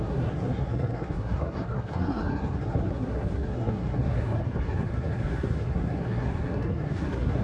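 Island-hopping boat's engine running steadily, a loud, even rumble.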